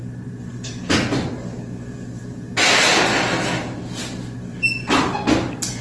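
Kitchen oven being loaded: a knock about half a second in, a longer scraping rattle of the oven door and rack about two and a half seconds in as a glass baking dish goes in, then a couple of knocks near the end as the door is shut.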